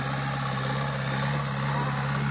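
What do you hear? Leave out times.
JCB 3DX backhoe loader's diesel engine running steadily under load as the front loader bucket pushes through soil and brush, with a few brief clicks.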